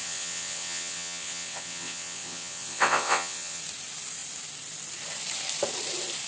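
Raw shrimp sizzling in a hot non-stick frying pan as they are stirred. There is a cluster of knocks against the pan a little past halfway through and another knock near the end.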